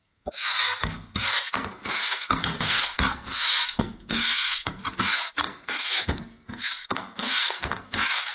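A knife blade cutting and shaving a ball of green floral foam in a rapid series of crisp, rasping strokes, about two or three a second. The strokes begin about half a second in, after a short silence.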